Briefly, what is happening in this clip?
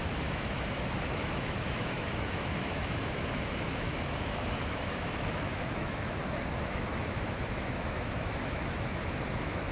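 Waterfall rushing: a steady, even noise of falling water.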